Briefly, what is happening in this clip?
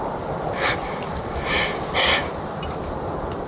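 Steady low outdoor background noise.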